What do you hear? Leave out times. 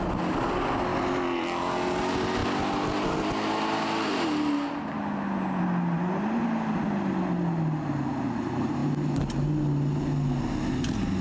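Maserati GranTurismo S 4.7's V8 engine coming up from a distance under hard acceleration, the revs climbing and dropping again and again as it changes gear.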